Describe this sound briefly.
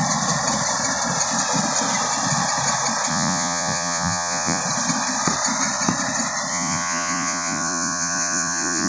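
Combine harvester engine running steadily as it works the rice field.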